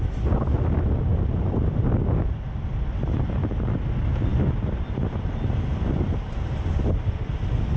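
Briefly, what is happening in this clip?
Steady low rumble of idling diesel trucks with wind buffeting the microphone, broken by a few short knocks and clicks.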